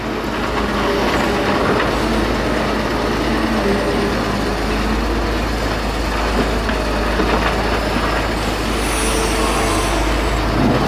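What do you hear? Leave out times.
Liebherr 944 crawler excavator's diesel engine and hydraulics working steadily, with a Roman diesel dump truck running alongside as it is loaded with soil.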